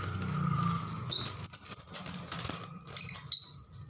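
Young lovebirds giving short, high squeaky calls while one is taken out of its wire cage by hand, with clicks and rattles from the cage. There is a cluster of squeaks about one and a half seconds in and more near the end.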